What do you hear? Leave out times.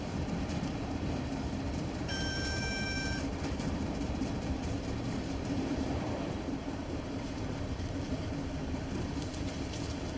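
TransAdelaide 2000 class 'Jumbo' diesel railcar under way, heard from the front cab: steady running noise of the train on the rails with a low hum.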